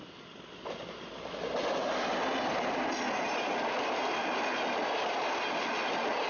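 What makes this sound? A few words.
train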